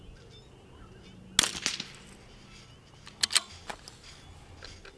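Two .22 LR rimfire rifle shots from CZ 457 bolt-action rifles, about two seconds apart, the first the loudest. Each shot is followed within a fraction of a second by a quieter sharp crack.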